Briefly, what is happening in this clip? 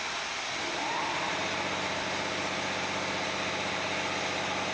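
CNC plasma cutting machine running: a steady hiss over an even hum.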